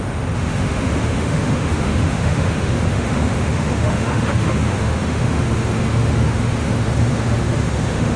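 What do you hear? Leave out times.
Steady low rumble of drilling rig machinery while a joint of drill pipe is lowered down the V-door ramp during rig-down.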